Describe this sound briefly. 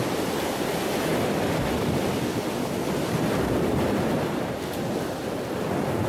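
Waves washing in continuously.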